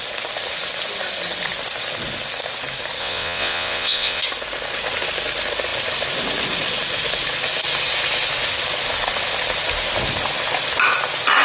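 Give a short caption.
Samosas deep-frying in a wok of hot oil: a steady sizzle and bubbling.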